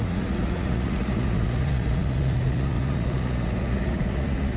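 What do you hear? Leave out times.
Ford 7.3 Powerstroke V8 turbodiesel heard from inside the cab, pulling a loaded trailer on light throttle. Its steady drone steps to a new pitch a few times as it picks up speed; the owner suspects a boost leak is making it slow.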